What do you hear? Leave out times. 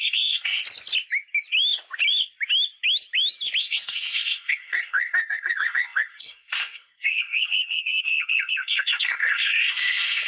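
White-rumped shama singing without a break: a long, varied string of rich whistles, fast trills and rising and falling phrases, interrupted now and then by short harsh bursts.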